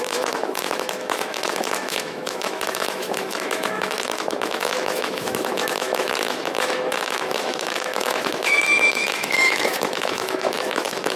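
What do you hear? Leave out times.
Firecrackers and fireworks going off at close range in rapid, overlapping succession: a dense, unbroken crackle of sharp bangs and pops.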